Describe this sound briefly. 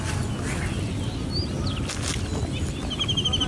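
Birds chirping.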